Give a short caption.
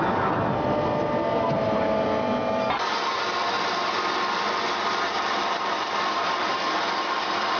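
Behringer industrial metal-cutting bandsaw line running.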